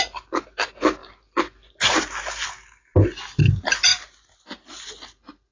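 Close-miked mouth sounds of people eating noodles: a run of short wet smacks and chews, a longer slurp about one and a half seconds in, and a few heavier, deeper mouth sounds a little after three.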